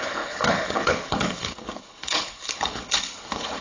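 Fingers picking at and peeling sticky tape wrapped tightly around a packet of trading cards: a run of irregular crackles and clicks.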